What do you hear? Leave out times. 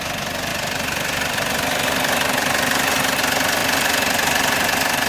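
2009 Mazda BT-50's 2.5-litre turbo-diesel engine idling steadily, heard close over the open engine bay.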